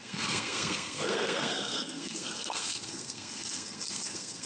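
Water splashing and sloshing as a hooked carp thrashes at the surface and is drawn into a landing net, with scattered clicks and rustles. The loudest splash comes about a second in.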